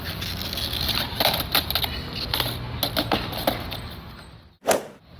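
Skateboard wheels rolling on smooth stone paving, then a run of sharp clacks and knocks as the board is popped and slams down on the ground during trick attempts, with one loud clack about four and a half seconds in.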